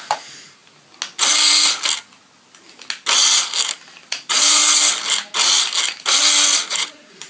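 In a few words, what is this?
RC car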